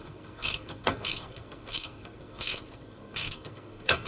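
Hand ratchet with a universal joint, extension and 12 mm socket unscrewing a loosened bolt, its pawl clicking in a short burst on each return stroke, about one burst every three-quarters of a second.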